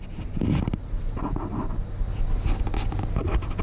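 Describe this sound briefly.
Handling noise of a camera being moved and set down on a wooden counter: irregular rubbing, bumping and knocking over a low rumble on the microphone.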